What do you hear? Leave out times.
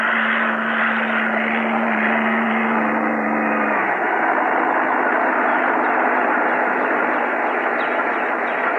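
Small helicopter's engine and rotor running steadily while it sits on the ground: a steady, even noise with a constant hum under it.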